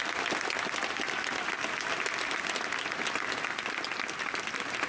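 Stadium crowd applauding, with many sharp individual hand claps over a steady patter of clapping.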